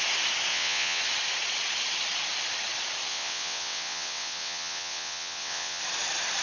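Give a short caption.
Meat sizzling on a hot grill: a steady hiss.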